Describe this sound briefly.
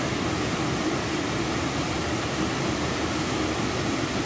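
Waterfall plunging onto rocks and into its pool.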